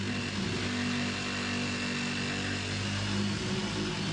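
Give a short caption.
Corded jigsaw cutting a birch plywood panel.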